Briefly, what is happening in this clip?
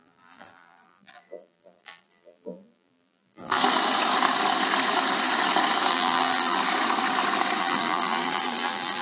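A few clicks and knocks at the Bosch Home Professional WAY32742 washing machine.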